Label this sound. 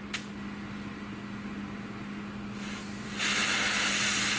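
airbrush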